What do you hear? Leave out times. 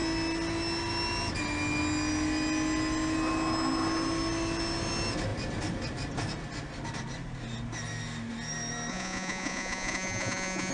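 Ginetta G55 GT4's 3.7-litre V6 race engine heard from inside the cockpit at racing speed. The engine note climbs and falls through the gears, with several sudden jumps in pitch at the gear changes.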